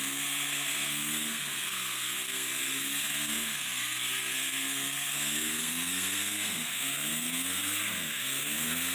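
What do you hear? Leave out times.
Jeep Wrangler YJ's engine revving hard again and again.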